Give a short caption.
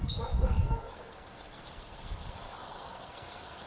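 Several songbirds singing: fast high trills and short whistled notes.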